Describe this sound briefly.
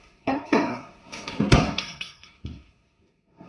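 Wooden drawers of a dressing unit being slid open and pushed shut on their runners, a series of sliding rumbles and knocks.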